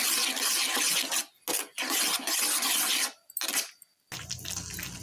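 Steel spoon scraping and stirring thick, bubbling guava halwa paste in a pan, a steady rasping rub against the pan. The sound cuts out briefly twice, and a low hum comes in near the end.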